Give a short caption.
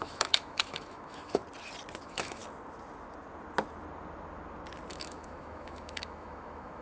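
Handling of an instant milk tea cup: a series of sharp clicks and knocks as the plastic lid comes off and the paper cup is set down upside down on the table with the packets inside.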